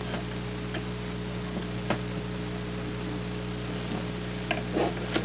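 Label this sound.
zip tie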